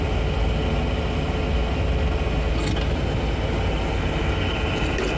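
Steady low mechanical rumble, with two faint clicks about three and five seconds in.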